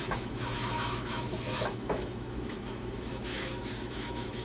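A blue shop paper towel wiping over a Lodge heat-treated cast iron skillet, giving a dry scratchy rubbing in uneven strokes as the excess seasoning is wiped off before baking. There is a light knock about two seconds in.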